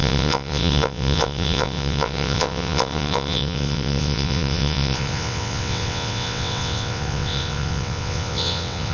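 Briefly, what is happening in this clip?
A cleaver chopping roast goose on a thick wooden chopping block.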